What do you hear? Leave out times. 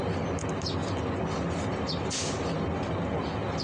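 Steady low rumble of a vehicle engine running, with a few light metallic clicks from hand work on a truck's steering tie rod.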